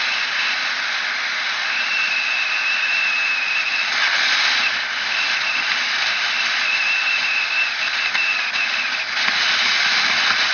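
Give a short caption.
Wind rushing over the microphone and mountain-bike tyres rolling on asphalt while riding along a paved road.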